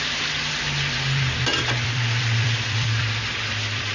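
Chicken and vegetables sizzling in oil in a wok while a metal spatula stirs them, with one sharp clink of the spatula against the wok about one and a half seconds in.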